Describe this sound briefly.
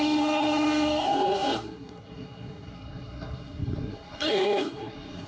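NJ Transit Arrow III electric multiple unit sounding its air horn.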